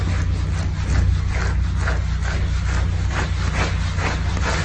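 Simpsons Flexi Slicker brush raked again and again through a dog's thick curly doodle coat under the ears, a soft scratchy rasp about two or three strokes a second.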